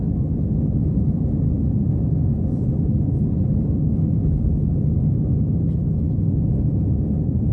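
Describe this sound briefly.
Airbus A320 airliner's engine and airflow noise heard inside the passenger cabin during the climb after takeoff: a loud, steady low rumble that holds even throughout.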